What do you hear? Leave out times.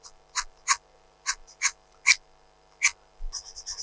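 Colored pencil scratching on drawing paper in short shading strokes.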